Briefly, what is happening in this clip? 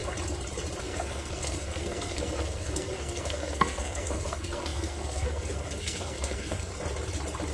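Steady hissing rush of water boiling in a metal kettle that is steaming tekeli pitha in a cloth over its mouth, with a low hum underneath.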